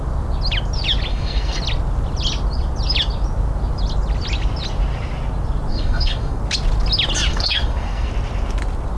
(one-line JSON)
{"title": "Visitor Centre, Cliff Ln, Bridlington, UK - tree sparrow soundscape ...", "date": "2019-12-13 07:50:00", "description": "tree sparrow soundscape ... SASS ... flock of birds in bushes near the reception area of RSPB Bempton Cliffs ... upto 40 birds at any one time ... bird calls from ... jackdaw ... blackbird ... crow ... herring gull ... goldfinch ... robin ... blue tit ... magpie ... pheasant ... dunnock ... pied wagtail ...", "latitude": "54.15", "longitude": "-0.17", "altitude": "92", "timezone": "Europe/London"}